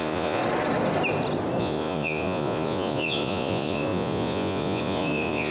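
Outdoor garden ambience: a steady background hiss with a bird repeating a short, falling chirp about once a second, and faint high ticks alongside.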